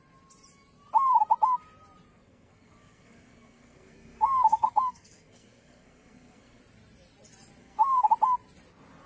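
Zebra dove (perkutut) cooing: three short phrases about three and a half seconds apart, each a quick run of four or five staccato notes.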